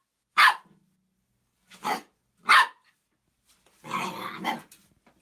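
A Pembroke Welsh corgi puppy barking inside an empty bathtub, crouched toward the drain. It gives four short, sharp yaps, then a longer, rougher growl about three and a half seconds in.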